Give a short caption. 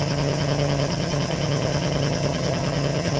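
Fordson Power Major's four-cylinder diesel engine idling steadily on its freshly overhauled injection pump, fitted with oversized elements, in its first run after the pump change.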